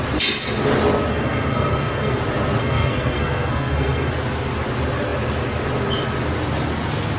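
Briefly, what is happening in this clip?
Montgomery traction elevator car in motion, heard from inside the cab as a steady low hum and rumble.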